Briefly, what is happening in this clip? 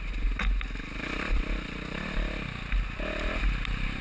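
Enduro motorcycle engine revving up and down as the bike is ridden over rough ground, with sharp knocks and clatter.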